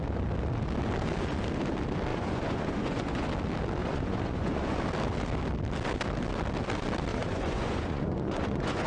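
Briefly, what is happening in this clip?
Loud, steady wind noise of freefall rushing over and buffeting a helmet-mounted camera's microphone.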